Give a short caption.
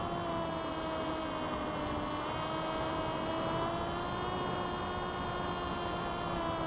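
Electric motor and propeller of a C1 Chaser FPV flying wing in flight, picked up by its onboard camera: a steady whine that drifts slightly up and down in pitch with the throttle, over a constant rush of noise.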